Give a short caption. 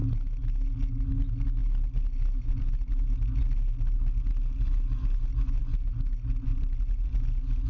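Demolition derby car's engine running loud and steady under load, heard from inside the gutted, stripped-out cabin.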